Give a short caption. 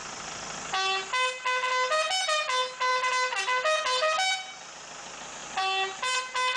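Bugle call.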